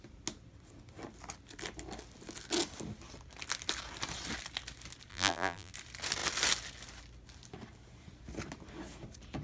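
Clear plastic shrink-wrap being slit with a knife, torn off a cardboard box and crumpled in the hands, in irregular crackling bursts that are loudest in the middle and fade near the end.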